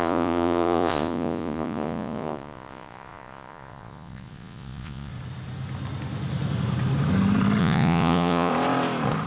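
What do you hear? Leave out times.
Alfa Romeo Giulia Quadrifoglio's 2.9-litre twin-turbo V6 accelerating hard away, revs climbing and dropping back through several quick upshifts.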